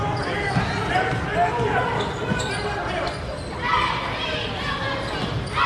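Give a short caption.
A basketball being dribbled on a hardwood gym floor, with short bounces and knocks over constant crowd chatter from the stands, all echoing in the large gym.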